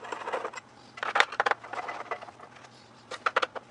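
Screws being taken out of a TV's base with a screwdriver: irregular small metallic clicks and rattles, coming in three short clusters.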